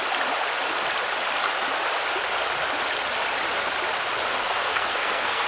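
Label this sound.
creek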